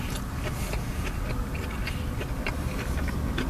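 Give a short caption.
A person biting and chewing a mouthful of sub sandwich close to the microphone, with many small irregular wet mouth clicks. A steady low rumble of the car cabin runs underneath.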